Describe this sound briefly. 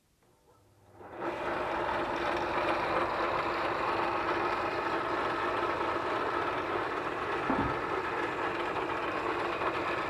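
Parkside bench drill running at a steady speed.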